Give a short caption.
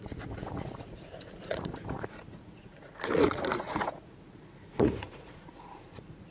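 Shotgun shells being handled and loaded into a shotgun: scattered small scrapes and clicks.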